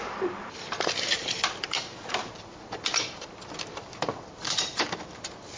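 Scattered light clicks and knocks at irregular intervals, a dozen or so, as of objects being handled and moved about.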